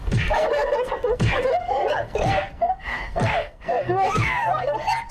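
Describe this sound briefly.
Two young women laughing and shrieking excitedly through a hand game, with many sharp hand slaps.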